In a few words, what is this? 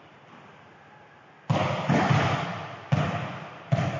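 volleyball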